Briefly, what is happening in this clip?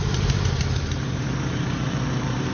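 Small gasoline engine of a Snapper Pro 48 walk-behind mower, with a Trac Vac leaf vacuum mounted on it, running steadily.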